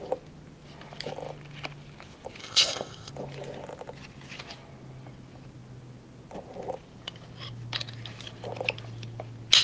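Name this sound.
plastic packaging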